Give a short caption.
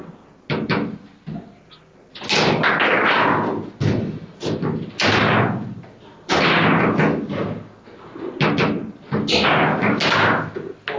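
Table football (foosball) table in play: the ball knocked by the players' figures and rebounding off the table, with the rods slamming, as an irregular run of sharp knocks and slams.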